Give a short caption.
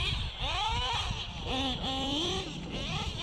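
RC car motor whining as the throttle is worked, its pitch swooping up and down in quick bursts.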